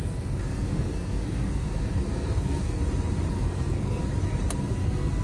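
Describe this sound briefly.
Airbus A320 jet engines heard inside the cabin from a seat over the wing: a steady low rumble while the plane rolls onto the runway.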